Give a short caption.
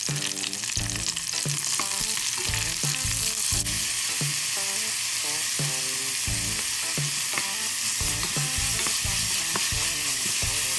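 Chopped vegetables (shallots, dried red chiles, mushrooms, bell peppers) sizzling in hot oil in a Dutch oven as they are stirred.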